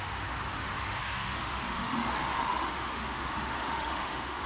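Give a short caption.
Steady background road-traffic noise.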